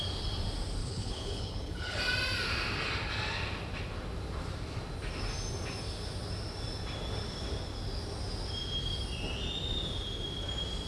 Zuidwal, Den Haag, Nederland - Creaking Escalator
It's a creaking escalator... as you can hear. Binaural recording made in the Parking Grote Markt.
Den Haag, Netherlands